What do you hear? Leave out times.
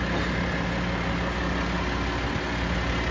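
Heavy diesel construction equipment and semi-trucks running steadily.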